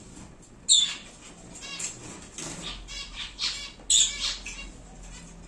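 Lovebirds chirping and chattering: quick, high calls throughout, with two sharp, loud shrieks, about half a second in and about three and a half seconds in.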